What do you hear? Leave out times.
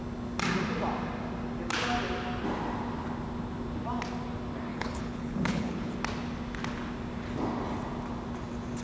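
Plastic hockey sticks knocking a tennis ball and tapping the court floor.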